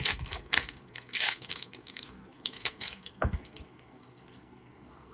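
Foil wrapper of a Magic: The Gathering Zendikar Rising booster pack being torn open and handled, crinkling and crackling rapidly; it stops about three and a half seconds in.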